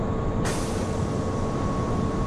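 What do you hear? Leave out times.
Keihan electric commuter trains at a station platform.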